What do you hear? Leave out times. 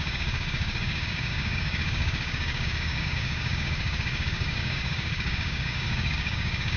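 Go-kart engines idling steadily, the low rumble of the camera's own kart and the karts queued around it, with a steady high tone running above it.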